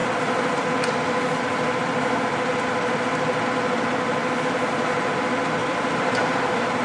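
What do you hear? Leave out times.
American Pacemaker engine lathe running under power, its geared headstock and 10 hp drive giving a steady hum and gear whine.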